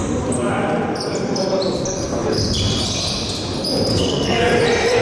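Indoor basketball game: the ball bouncing, many short high squeaks from players' shoes on the court, and voices, all echoing in a large sports hall.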